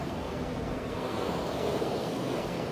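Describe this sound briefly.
Steady rush of wind and surf on an outdoor webcam microphone, the wind buffeting the mic, with a faint steady low hum underneath.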